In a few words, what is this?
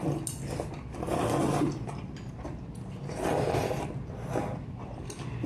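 noodle slurping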